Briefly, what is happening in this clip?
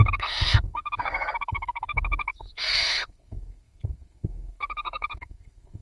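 Barn owls calling as an adult feeds its chicks.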